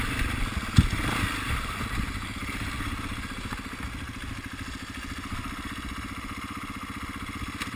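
Enduro dirt bike engine running at low, steady throttle, with one sharp knock about a second in.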